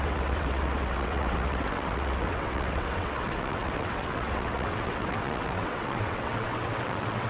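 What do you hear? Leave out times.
River water flowing steadily, an even rushing noise.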